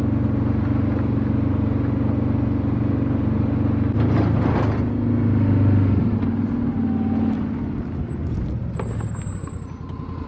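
A vehicle engine idling steadily with a low, even hum, with a few short clattering knocks about four and eight and a half seconds in; the hum is quieter near the end.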